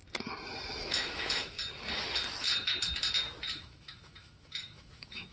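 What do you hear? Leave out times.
A hand rubbing a goat's head through a wire fence.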